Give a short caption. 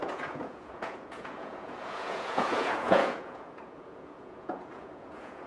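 Long cardboard shipping box being handled and tipped over: cardboard scraping and rustling in two swells, with a few light knocks.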